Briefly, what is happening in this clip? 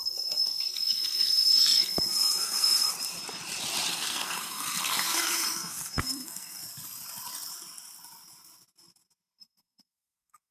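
Model train running past close by: a high electric motor whine and the rush of wheels on the track, growing louder.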